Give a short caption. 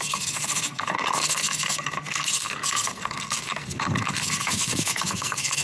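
Hand scrubbing brush working over plastic and metal laptop case parts in a tub of soapy water: rapid, irregular bristle strokes with wet rubbing and light splashing.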